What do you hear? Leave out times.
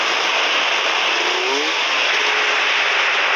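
Snowmobile engine running under way, with a constant noisy rush of track and wind.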